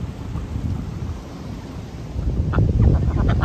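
Wind rumbling on the microphone, growing stronger a little before the last second, with a few short Pekin duck quacks near the end.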